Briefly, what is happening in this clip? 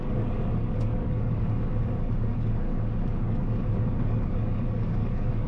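John Deere combine running steadily while it harvests kidney beans, its engine and threshing drone heard from inside the cab.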